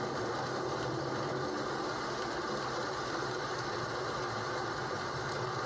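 Steady rain falling, an even hiss without change or thunder.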